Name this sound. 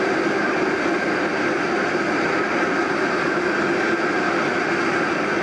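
hovercraft engine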